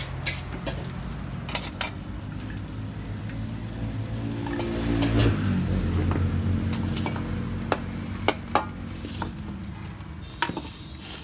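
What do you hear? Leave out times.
Bánh xèo frying in lard in aluminium pans: steady sizzling, with sharp clicks and scrapes of a metal spatula against the pans.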